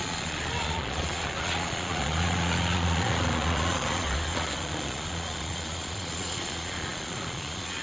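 Butane-and-oxygen gas welding torch flame hissing steadily while it heats the copper return-bend joints of an AC condenser coil for brazing, growing louder for a couple of seconds about two seconds in.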